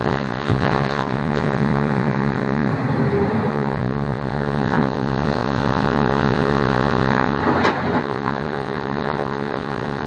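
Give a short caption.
Tata Hitachi ZAXIS 220 excavator's diesel engine running under load with a steady hydraulic whine that comes and goes, while rock clatters and knocks against the steel bucket and the dump truck's bed several times.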